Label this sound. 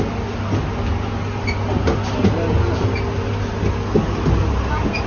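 airliner cabin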